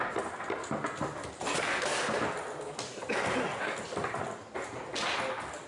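Foosball play on a Tecball table: a string of sharp clacks and knocks as the ball is struck by the figures and the rods are jerked against their stops.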